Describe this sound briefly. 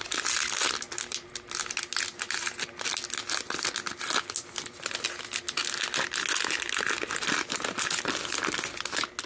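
Foil Yu-Gi-Oh! booster pack wrapper crinkling and tearing as it is ripped open by hand, in a steady run of irregular crackles.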